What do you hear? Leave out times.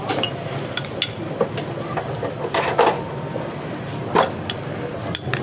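A metal spoon and chopsticks clink and tap against a soup bowl as food is picked out of it.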